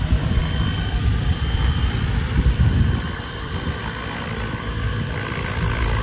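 A 12S electric scale model helicopter (a Vario Lama on T-Rex 700 mechanics) hovering. Its rotor blades chop in a dense low pulse that swells about two and a half seconds in, over a steady high whine from its simulated turbine sound.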